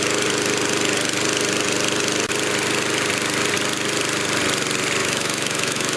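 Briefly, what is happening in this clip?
Mountfield SP454 lawnmower's SV150 petrol engine running steadily at an even, fast speed.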